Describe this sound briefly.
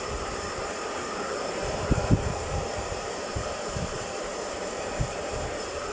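Handheld hair dryer blowing steadily as it dries a wet Chihuahua puppy's fur.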